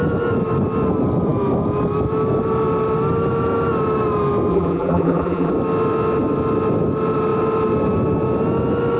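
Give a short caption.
Cinewhoop FPV drone's brushless motors and propellers whining steadily in flight, the pitch wavering slightly as the throttle changes.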